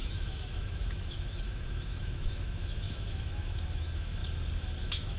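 Tropical forest ambience: a steady high-pitched buzz of insects over a low rumble, with one sharp click about four and a half seconds in.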